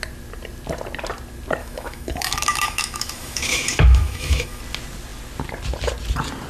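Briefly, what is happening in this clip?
Close-miked eating sounds: drinking from a glass of water and chewing, with small clicks and clinks of a fork on a ceramic plate.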